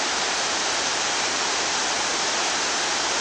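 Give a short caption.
Steady rush of a fast-flowing mountain stream over stones, an even, unbroken hiss.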